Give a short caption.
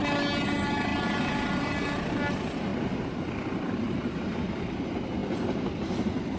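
KAI diesel locomotive passing close by at the head of a long passenger train.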